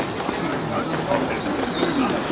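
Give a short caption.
Gauge 3 model goods train, a battery-electric saddle-tank engine hauling wagons, rolling along raised garden-railway track.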